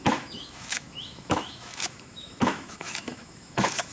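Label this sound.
wood chopping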